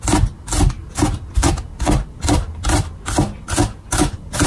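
Chinese cleaver chopping scallions into rings on a wooden cutting board: a steady series of sharp knife strokes, about two a second.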